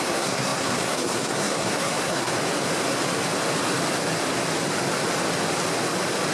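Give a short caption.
Skookumchuck tidal rapids rushing at a big tidal exchange: a steady, loud wash of whitewater breaking around a large standing wave.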